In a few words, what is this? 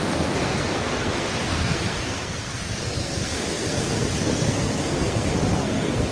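ocean waves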